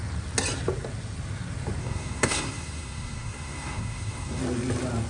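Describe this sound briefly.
Water spinach sizzling as it is stir-fried in a metal wok.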